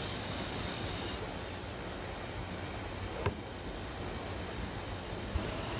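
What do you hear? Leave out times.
Field insects chirping in a steady, evenly pulsing trill.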